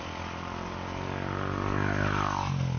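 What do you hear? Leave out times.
Road traffic: motor vehicles passing over a steady engine hum.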